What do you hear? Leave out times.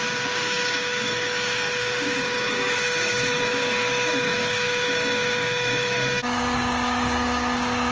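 Electric heat gun blowing hot air steadily over adhesive-lined heat-shrink butt connectors, shrinking and sealing a spliced fuel injector harness.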